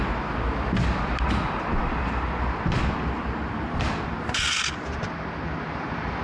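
Scattered soft footsteps and knocks on the wooden floor of a small timber chapel, over quiet room tone, with a short rustle about four seconds in.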